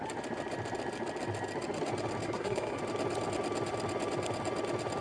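Domestic sewing machine starting up and running steadily, sewing a decorative blanket stitch around a fabric appliqué through an open-toe foot, with a fast, even ticking of needle strokes.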